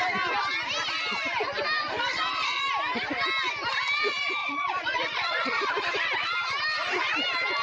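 A group of children calling out and shouting at once, many high voices overlapping without a break.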